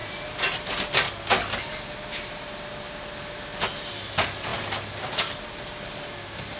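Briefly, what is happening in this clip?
Railroad tie-replacement machinery working on the track: an engine runs under repeated sharp metallic clanks and bangs, loosely grouped in clusters.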